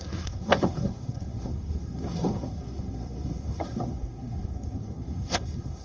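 A few separate knocks and clicks, about four of them spread out, over a steady low rumble.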